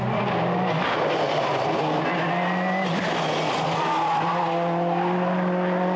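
Peugeot 206 WRC rally car's turbocharged four-cylinder engine running hard at speed on tarmac. Its pitch drops about two and a half seconds in, as on a shift or a lift, then climbs steadily under power, with tyre squeal in the middle.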